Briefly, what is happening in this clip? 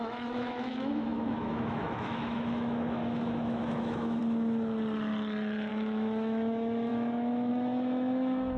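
Lotus Exige Sport 410's supercharged V6 driven hard, its note climbing as it revs and dropping at each gear change, again and again.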